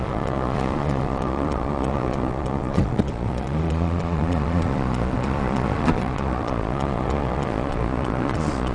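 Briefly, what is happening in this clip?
Steady road and engine noise heard from inside a moving car.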